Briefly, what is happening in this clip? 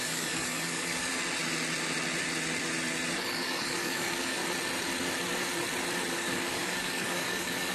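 Electric countertop blender running at full speed, puréeing fresh peppers and onions.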